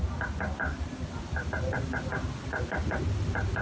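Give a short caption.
Cleaver blade chopping garlic on a round wooden chopping board.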